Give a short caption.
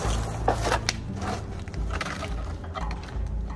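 Footsteps crunching in snow and branches being handled, a scatter of sharp snaps and clicks over a low uneven rumble.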